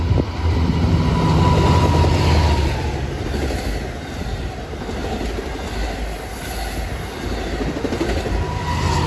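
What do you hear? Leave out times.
Long Island Rail Road train of bilevel coaches passing close by at speed: a heavy rumble with the clickety-clack of wheels over the rail joints.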